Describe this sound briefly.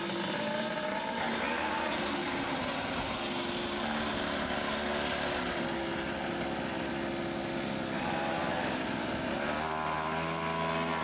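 Mini quad bike's small two-stroke engine running, its pitch rising and falling repeatedly as the throttle is opened and eased.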